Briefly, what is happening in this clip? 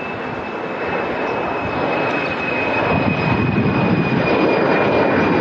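Embraer E-Jet airliner climbing out after takeoff on its two General Electric CF34 turbofans.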